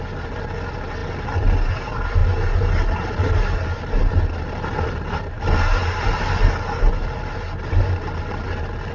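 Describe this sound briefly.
Kawasaki motorcycle engine running under way along a road, heard from a helmet-mounted microphone, with heavy, uneven wind rumble over it.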